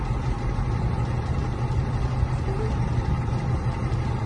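BMW X5 E53 engine idling, a steady low hum heard inside the cabin.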